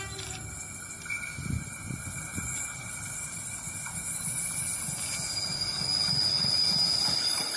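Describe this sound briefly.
Diesel commuter multiple unit approaching and passing close by.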